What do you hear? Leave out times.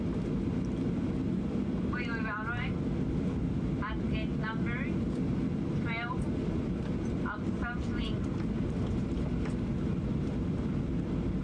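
Steady low cabin rumble inside a Boeing 737-800 taxiing after landing, the CFM56 engines running at idle. Voices come through it at intervals.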